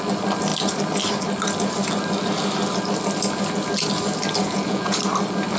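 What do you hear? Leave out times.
Hand-eating from steel plates: small scattered clicks and smacks of fingers, food and chewing over a steady low hum and hiss.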